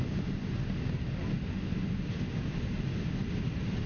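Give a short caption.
Steady cabin drone of a Boeing 787-8 in flight, engine and airflow noise heard from a window seat inside the passenger cabin. A deep, even rumble that does not rise or fall.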